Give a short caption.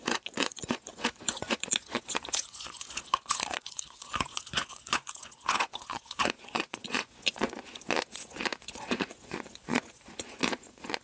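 Close-miked crunching and chewing as a person bites into hard, crumbly pieces of white chalk and clay coated in a creamy paste: a dense run of rapid crunches with a few short pauses between bites.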